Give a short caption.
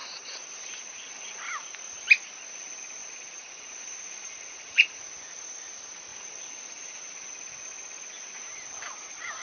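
Outdoor natural soundscape: a steady high insect drone.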